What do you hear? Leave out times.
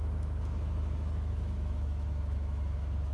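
Cessna 182D's six-cylinder Continental O-470 engine and propeller heard from inside the cockpit while rolling on a grass strip after landing.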